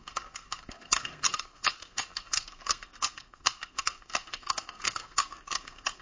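Plastic combination key lockbox's code wheels being spun by thumb in change mode to scramble the combination, giving a fast, irregular run of small plastic clicks.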